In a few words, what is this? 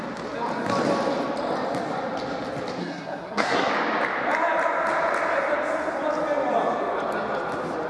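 futsal game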